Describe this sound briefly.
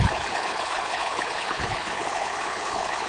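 Shallow creek water running over rocks into a pool, a steady babble from a creek that normally lies dry and is flowing after rain.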